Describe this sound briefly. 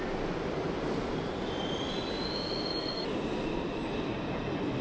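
New York City subway train in a station.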